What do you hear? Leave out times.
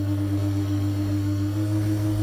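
Twin electric motors and propellers of a Multiplex TwinStar model plane droning steadily, heard from on board, as one steady hum.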